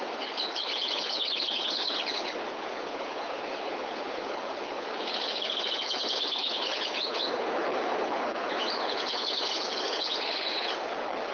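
A songbird singing three high phrases of rapidly repeated notes, each about two seconds long and a few seconds apart, over a faint steady hush of forest ambience.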